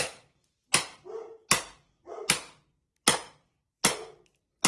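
Sledgehammer striking the back of an axe head set into an English willow round: seven sharp metallic blows, about one every 0.8 seconds, driving the axe in to split the round along its natural line. A dog barks between some of the blows.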